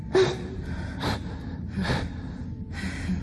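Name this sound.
gasping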